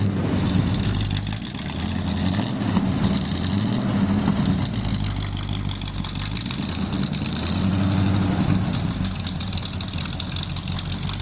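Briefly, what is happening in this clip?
Freshly rebuilt Chevrolet 350 small-block V8 in a 1951 GMC pickup, breathing through Cherry Bomb glasspack mufflers.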